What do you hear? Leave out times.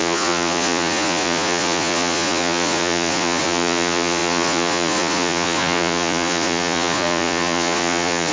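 Granule filling and packaging line running: conveyors and gear motors make a steady, even rushing noise with a faint low hum.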